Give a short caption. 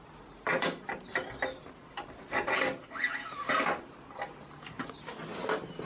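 Irregular metallic clinks and knocks of parts and hand tools as a motorcycle's rear wheel axle and chain adjuster are fitted, a dozen or so separate strikes, some ringing briefly.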